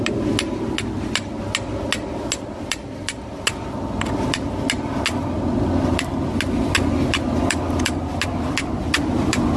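Flint and steel being struck again and again, sharp clicks about two or three a second with a couple of brief pauses, to throw a spark onto char cloth laid on the flint's edge.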